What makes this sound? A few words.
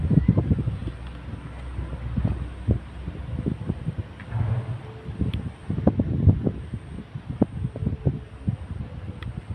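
microphone wind noise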